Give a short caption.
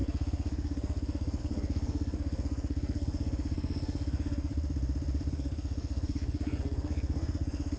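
Motorcycle engine idling steadily at a standstill, a constant low running sound close to the microphone.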